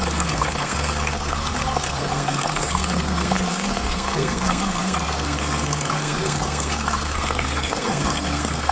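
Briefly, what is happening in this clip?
Shallow water trickling steadily down a flat rock channel and spilling into a still pool, a soft, even trickle.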